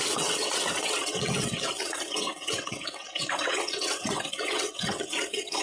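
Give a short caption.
Water rushing through a 6-inch highbanker's spray bar and sluice, with scattered scrapes and clatters of a shovel and gravel being fed into the hopper.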